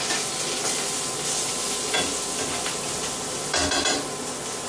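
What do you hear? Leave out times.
Merguez sausages and white beans sizzling in an iron frying pan, with bursts of clatter and scraping against the pan as the food is moved.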